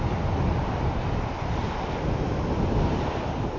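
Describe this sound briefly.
Sea waves washing onto a sandy shore in surging swells, under a heavy rumble of wind buffeting the microphone.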